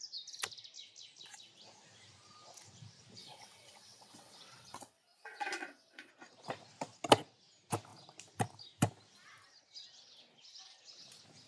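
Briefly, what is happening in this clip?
Birds chirping outdoors, with handling noises and a run of sharp knocks.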